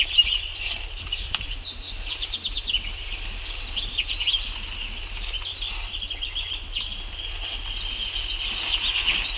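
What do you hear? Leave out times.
Small birds chirping and trilling in a steady, busy chorus of short high notes, over a faint low hum.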